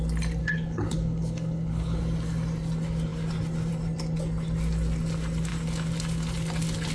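Small wire whisk stirring a thick, pasty batter of sour tapioca starch and egg in a ceramic bowl, a soft wet squishing and scraping, with a splash of water poured in at the start. A steady low hum runs underneath.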